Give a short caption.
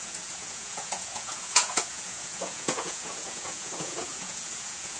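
Meat in a dark sauce simmering in a wok over a gas flame, a steady sizzling hiss with scattered pops and bubbles.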